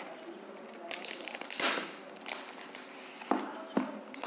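Plastic shrink wrap crinkling and crackling as it is worked off a plastic storage box, with irregular crackles and several sharper cracks.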